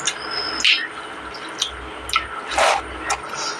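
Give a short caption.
Close-miked eating by hand: irregular wet mouth clicks and smacks while chewing rice and chicken curry, with fingers squishing rice on a plate, over a steady background hum.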